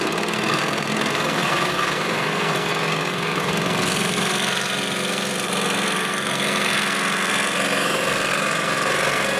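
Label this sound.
scroll saw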